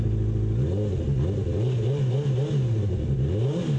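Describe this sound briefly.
Honda CBR650R's inline-four engine idling steadily.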